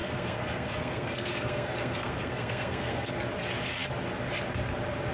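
Dry seasoning shaken from a container onto ribs, a run of faint light rustles, over a steady low electrical hum. A sharp click about four and a half seconds in as the seasoning jar is handled, then light glassy clinks near the end.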